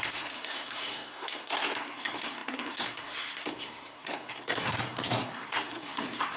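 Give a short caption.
Irregular clicks, knocks and rustling of handling: someone climbing into a utility vehicle's plastic cargo bed, and an A&K SAW Para airsoft light machine gun being handled and set onto a wooden post mount.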